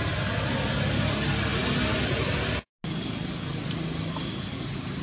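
Steady low rumbling background noise with a high, steady insect drone over it. The sound cuts out for an instant about two and a half seconds in, and after that the insect drone stands out more clearly.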